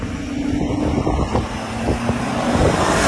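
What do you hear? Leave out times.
Spartan SUT armoured vehicle, built on a Ford F-550 chassis with a diesel engine, driving by on a dirt track.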